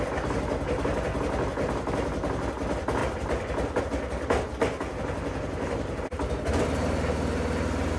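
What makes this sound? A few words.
small engine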